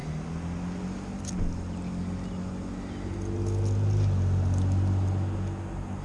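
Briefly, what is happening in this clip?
A motor vehicle's engine passing by.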